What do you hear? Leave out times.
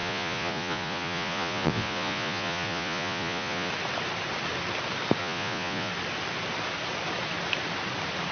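Steady rain falling, a constant even hiss with a scattering of sharper, louder drops landing close by.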